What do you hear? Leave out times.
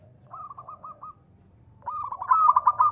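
Zebra dove (perkutut) cooing.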